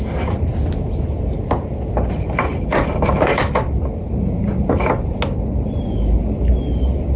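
Light clicks and taps of plastic Duplo bricks and a glue bottle being handled while glue is squeezed onto a brick, bunched about two and a half to three and a half seconds in and again around four and a half seconds in.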